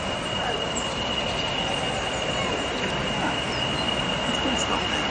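BR Class 40 diesel-electric locomotive's English Electric 16-cylinder diesel engine running as the locomotive moves slowly into a station, a steady low rumble with a steady high-pitched whistle over it.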